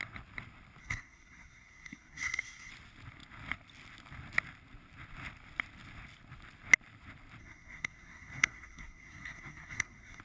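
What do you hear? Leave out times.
Skis rushing through deep powder snow.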